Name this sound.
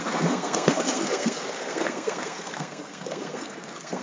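waves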